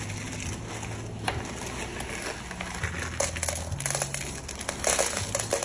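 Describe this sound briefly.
Small pieces of crushed glass clicking and clinking as they are set down and pushed around by hand on a glass pane.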